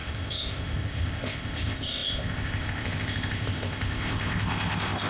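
Steady low rumble and rattle of a rickshaw ride through street traffic, growing a little louder near the end.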